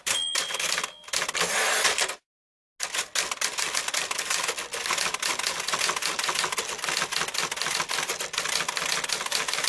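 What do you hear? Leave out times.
Typewriter typing.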